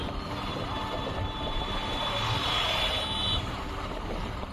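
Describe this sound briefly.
Road traffic heard from a moving vehicle: steady engine and tyre noise from passing motorcycles and trucks, with wind on the microphone.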